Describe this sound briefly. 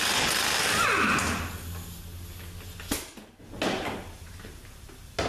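Impact wrench on a 30 mm twelve-point socket hammering loose the nut at the rear of a Mercedes 722.6 automatic transmission.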